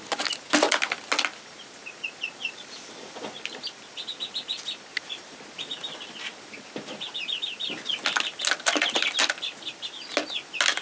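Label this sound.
rustling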